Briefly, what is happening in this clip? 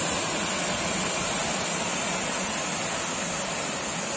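Touchless automatic car wash machine running over a car, a steady loud rushing noise.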